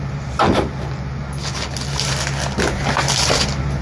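Small store-bought decor items in their packaging being handled: a sharp knock about half a second in, then light crinkling and a few small clicks, over a steady low hum.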